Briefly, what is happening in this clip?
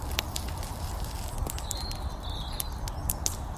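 Birds chirping and tweeting over a steady low rumble, with scattered small crackles from the tiny wood fire under the miniature pan.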